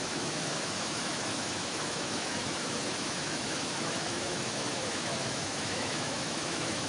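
Hot-spring water pouring and showering from the roof and walls of a rock tunnel: a steady, unbroken rush of falling water.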